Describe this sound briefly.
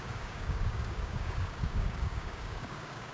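Shallow, rocky river running over stones.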